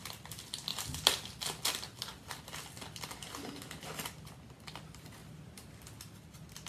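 The crinkly orange wrapper of a regular-size peanut butter cup being peeled and unwrapped by hand: a quick run of irregular crackles, busiest in the first half and thinning to a few scattered ones near the end.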